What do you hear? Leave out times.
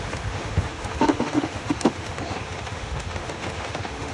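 Yellow pancake batter sizzling in a hot aluminium wok over a gas burner, a steady crackling hiss.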